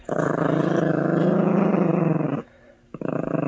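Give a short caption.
Yorkshire terrier growling in play over a plush carrot toy.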